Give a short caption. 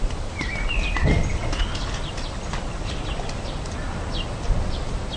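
Hoofbeats of a foal and mare on a wet paddock, as scattered soft knocks, with birds chirping.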